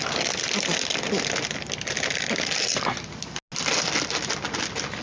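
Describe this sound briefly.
A flock of white ibises pecking popcorn off bare dirt, their bills making a dense crackling clatter, sounding like ducks eating.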